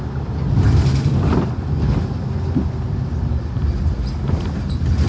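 Steady low rumble of a moving bus heard from inside the passenger cabin, with a few brief creaks.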